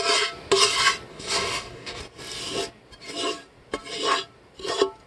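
Wooden spoon scraping the inside of a nonstick pot in short repeated strokes, about two a second, working thick, sticky bee fondant out onto a plate.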